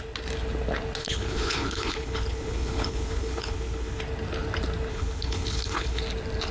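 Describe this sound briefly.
Close-miked eating of a Flamin' Hot Cheetos-crusted sope: faint, scattered crunches and chewing clicks.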